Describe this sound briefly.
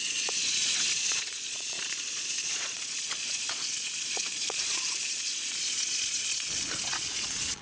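Marbled wagyu steak on a hot ridged grill plate over a canister gas stove.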